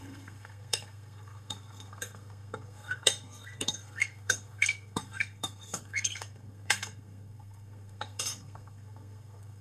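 Steel ladle clinking and tapping against the bowl and the non-stick frying pan as the last of the egg batter is poured in: a quick run of sharp clinks through the middle of the stretch, over a steady low hum.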